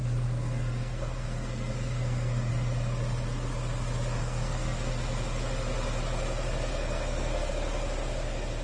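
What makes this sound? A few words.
truck engine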